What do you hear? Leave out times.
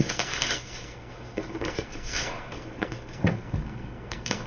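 Rigid cardboard card boxes being handled: scraping, rustling and light knocks as a box is picked up and its lid lifted off.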